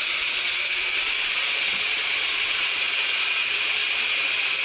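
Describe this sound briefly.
Electric angle grinder with a cut-off wheel running continuously as it cuts through a steel CV axle shaft to shorten it. A steady high whine whose pitch wavers a little as the wheel bites into the metal.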